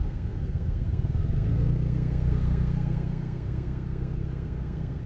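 Motorcycle engine running at low speed in slow, congested traffic, with a steady low hum that swells from about one and a half seconds in, over the rumble of surrounding cars and motorbikes.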